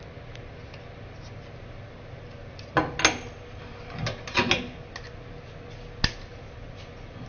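Light metallic clinks and clicks from an aluminium dental stock tray and a pair of scissors being handled. There are two clusters about a second apart, then one sharp single click.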